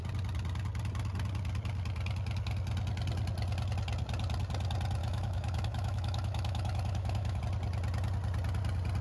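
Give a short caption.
Big Dog K9 motorcycle's 117-cubic-inch S&S V-twin engine idling steadily, a low, even rumble.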